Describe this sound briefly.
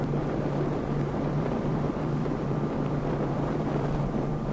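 Wind and road noise from a moving car, picked up by a camera mounted outside on the car's roof: a steady rushing over a constant low hum, swelling a little now and then.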